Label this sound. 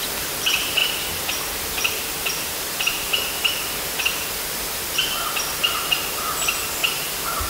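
bird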